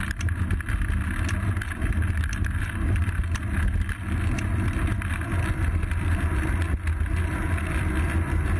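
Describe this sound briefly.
Steady, loud low rumble of wind and road vibration picked up by a seat-post-mounted GoPro Hero 2 in its housing on a moving bicycle, with small knocks from bumps in the pavement throughout.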